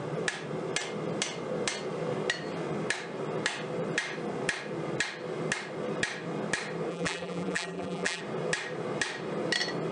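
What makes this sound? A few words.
hammer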